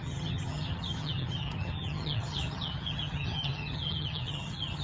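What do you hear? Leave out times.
A towa-towa seed finch singing a long, fast run of short, high chirping notes.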